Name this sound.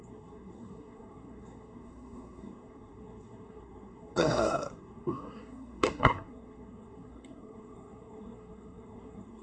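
burp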